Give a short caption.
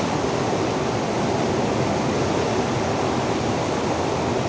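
Steady rushing of a fast, muddy river running over rocks and rapids.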